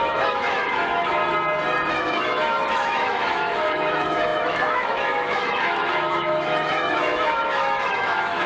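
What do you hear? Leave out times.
Bristol Cathedral's ring of church bells pealing in change ringing, a continuous run of overlapping strikes falling down the scale again and again.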